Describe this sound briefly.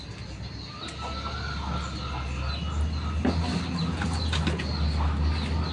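Outdoor ambience of small birds chirping again and again.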